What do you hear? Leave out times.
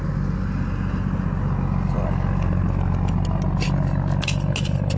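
Steel shovel digging and scraping through dry, rocky soil, with loose stones clicking and clinking against the blade and each other.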